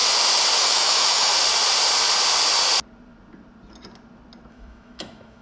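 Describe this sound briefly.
Electric belt file (narrow-belt power file) running as copper is ground against its belt.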